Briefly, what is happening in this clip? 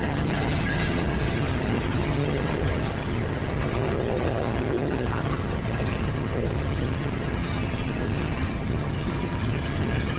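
A Norfolk Southern freight train's diesel locomotive running steadily, a low rumble.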